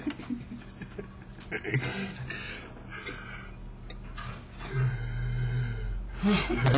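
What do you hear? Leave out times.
Young men's wordless vocal noises close to a webcam microphone.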